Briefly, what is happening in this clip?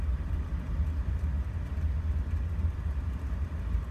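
Cabin noise inside an Airbus A380 taxiing: a steady low rumble from the wheels and the Rolls-Royce Trent 900 engines at low thrust, with a faint steady whine.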